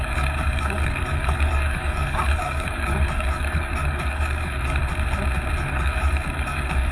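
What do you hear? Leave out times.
Hummer H2 driving on a wet road, heard from a camera mounted on the vehicle: a steady low rumble of engine and road noise with a constant rushing haze of tyres and air over it.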